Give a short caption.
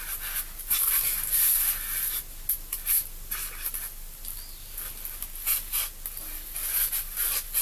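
Scratchy rubbing and rustling in irregular bursts as hands handle and press on a dead sawtail surgeonfish lying on a polystyrene foam board. A faint steady low hum runs underneath.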